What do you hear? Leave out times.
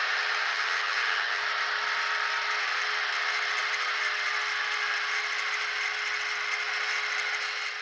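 Sound-equipped N scale Broadway Limited Imports diesel locomotives running.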